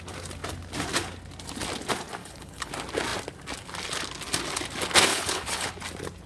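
Large dog food bags being grabbed off a shelf and handled, crinkling and rustling in irregular bursts, the loudest crunch a little after four and a half seconds in as they end up on the floor.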